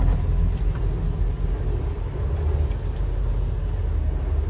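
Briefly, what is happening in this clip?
A semi-truck's diesel engine running as the truck creeps along at low speed, heard from inside the cab as a steady low rumble.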